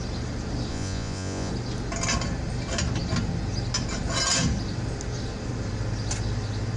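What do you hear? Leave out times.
Forge blower running with a steady low hum while ash and clinkers are scraped out of the forge's fire pot, giving scattered scrapes and metallic clinks.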